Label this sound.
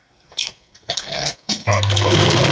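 sewing machine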